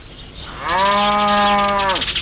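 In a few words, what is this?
cow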